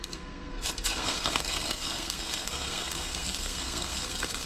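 Electric arc welding: the arc sizzles steadily from about a second in, after a few light clicks.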